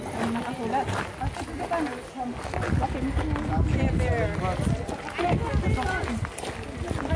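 Indistinct talk from a group of people standing around, with irregular footsteps on pavement and low thuds.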